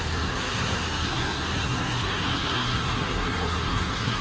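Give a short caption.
Diesel engines of an Eicher 650 and a John Deere 4WD tractor running steadily under load as they pull cultivators through soil.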